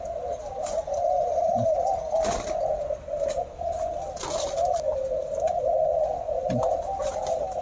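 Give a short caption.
Many caged spotted doves cooing at once, their calls overlapping into a steady, unbroken chorus.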